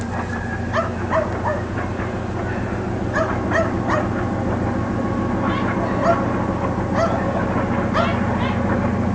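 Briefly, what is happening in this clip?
Steady low drone of an approaching 3TE10M diesel locomotive's engine, slowly growing louder, while a dog barks repeatedly in short yelps throughout.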